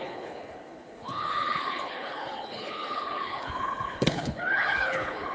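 Spectators and players in a gym shouting and cheering in high voices, several overlapping, starting about a second in. About four seconds in, a volleyball is hit with a single sharp smack.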